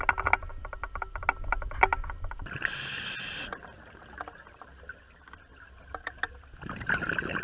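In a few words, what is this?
water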